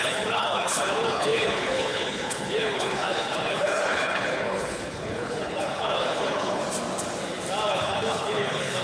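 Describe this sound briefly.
Indistinct voices talking and calling out, echoing in a large sports hall, with a few thuds on the judo mat.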